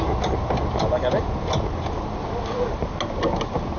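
Seatbelt being fastened in an open three-wheeled car's cockpit: a scatter of sharp clicks and rustles from the buckle and strap over a low steady rumble.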